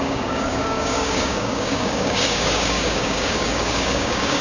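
Small beans pouring from a plastic bag into a large aluminium pot of water, a steady hiss that grows louder about halfway through, over a continuous low rumble.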